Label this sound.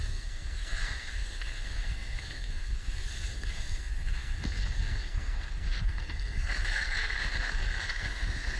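snowboard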